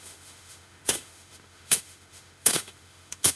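Yellow plastic snow shovel chopping and scraping into packed snow, four sharp strikes a little under a second apart.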